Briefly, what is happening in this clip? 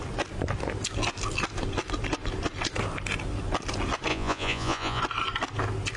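Close-miked chewing of mouthfuls of fish roe, the small eggs popping in a dense, continuous run of tiny clicks, with a metal spoon scraping roe across the plate.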